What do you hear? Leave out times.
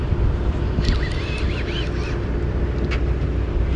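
Sportfishing boat's engine running with a steady low drone and hum.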